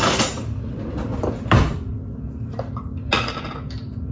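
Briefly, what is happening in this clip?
Scattered clinks, taps and sharp knocks of utensils and containers handled at a kitchen counter while ingredients go into a mixing bowl.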